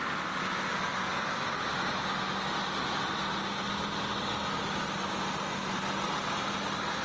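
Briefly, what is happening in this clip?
New Holland combine harvester running while it cuts rice: a loud, steady drone of engine and header machinery.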